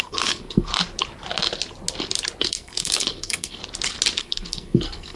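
Plastic pouch of freeze-dried Now and Later candies crinkling as it is handled, with a few soft low thumps.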